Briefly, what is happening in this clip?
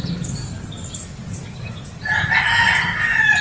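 Small birds giving quick series of short, high chirps.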